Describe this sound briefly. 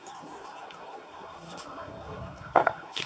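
Vegetables being sliced on a boti, a curved blade fixed upright on a wooden base: soft, uneven cutting and scraping strokes against the blade.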